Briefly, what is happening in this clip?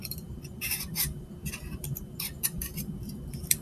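Small scissors snipping excess tape off a microscope slide: a string of faint, irregular snips and clicks.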